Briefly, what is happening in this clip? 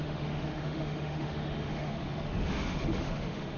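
Scania L94UB single-deck bus heard from inside the rear of the saloon while driving: a steady engine and drivetrain drone with a low hum. Four sharp knocks cut through it at intervals.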